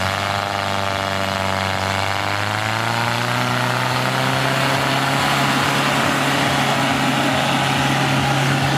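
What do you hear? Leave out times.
Small tractor engines running, two at different speeds.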